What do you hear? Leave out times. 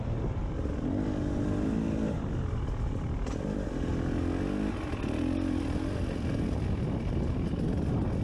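2019 KTM 300 XC-W TPI's fuel-injected single-cylinder two-stroke engine under way on a trail, its pitch repeatedly climbing and falling as the throttle is opened and rolled off, over a steady low rumble.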